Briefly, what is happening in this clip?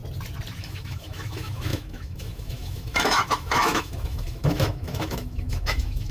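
Hand dishwashing under a running tap at a stainless steel sink.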